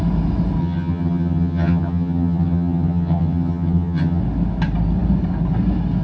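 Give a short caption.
JCB backhoe loader's diesel engine running steadily under working load as the backhoe arm and bucket move.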